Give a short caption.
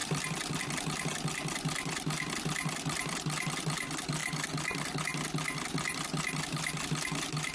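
Vintage sewing machine stitching a buttonhole with a rotary buttonhole attachment, its needle bar working the attachment's lever: a fast, even clatter of needle strokes.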